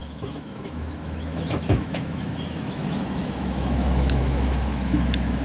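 A vehicle passing: a low rumble that builds to its loudest about three and a half seconds in and then eases off, with one sharp click about one and a half seconds in and a few faint ticks.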